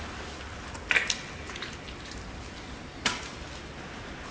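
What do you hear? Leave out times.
Wet, splashing handling sounds.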